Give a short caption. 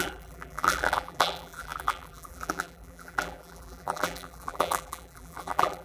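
Close-up chewing of red slate pencil pieces.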